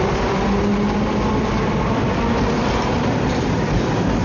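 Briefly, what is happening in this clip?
Hiroden type 100 streetcar running, heard from inside its wooden car body.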